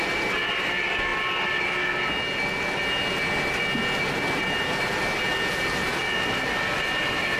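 Three-rail O-gauge model train, a steam locomotive pulling passenger cars, rolling past on the track with a steady rumble. Thin high tones come and go over the rumble.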